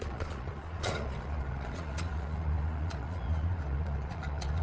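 Clicks and ticks of wire spade connectors being handled on an AC condenser's run capacitor terminals, with one sharp click about a second in, over a steady low rumble.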